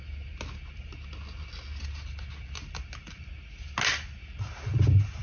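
Hands peeling the backing sheet off a vinyl decal on a toilet paper roll: faint rustles and ticks, a sharp crackle about three and a half seconds in, and a dull thump near the end.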